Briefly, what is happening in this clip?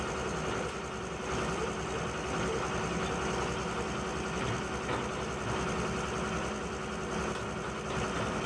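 Heavy diesel engine noise from an excavator and a single-drum vibratory roller compactor, running steadily with an even hum while the excavator pushes the roller up a dirt road.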